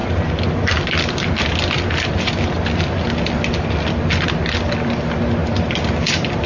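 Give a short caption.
Zip-top plastic bag holding marinating chicken being pressed flat and sealed by hand: scattered crinkles and clicks of the plastic, with one sharper click late on.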